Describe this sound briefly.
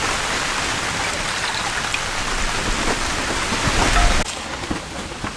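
Heavy rain pattering steadily on the tent.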